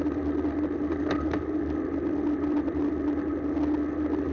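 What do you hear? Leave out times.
Steady riding noise from a road bicycle at speed: wind rush and tyre rumble with a constant low hum and scattered light rattles.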